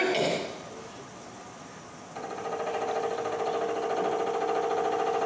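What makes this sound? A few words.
power tool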